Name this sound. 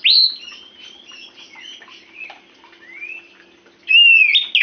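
magpie-robin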